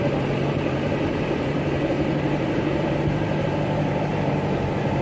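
Kubota tractor's diesel engine running steadily under load as it tills a flooded paddy field on cage wheels.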